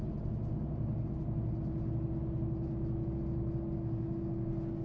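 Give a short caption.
Onboard sound of a 2005 Mercedes-Benz Citaro O530G articulated bus with its Voith DIWA 3 automatic gearbox, driving along with a steady diesel drone.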